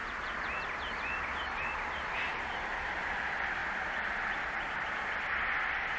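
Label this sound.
birds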